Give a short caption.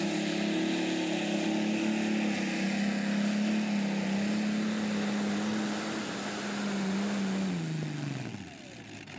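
Modified pulling tractor's supercharged engines running flat out under load, a loud steady high engine note while pulling the sled.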